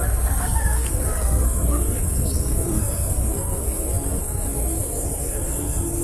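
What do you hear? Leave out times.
Rural outdoor ambience: a steady high-pitched drone throughout, with a few bird calls.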